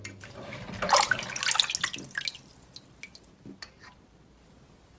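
Water splashing and dripping as soaked beans are washed and their loose skins drained off through a mesh sieve. A burst of splashing comes about a second in and lasts a second or so, then thins to scattered drips.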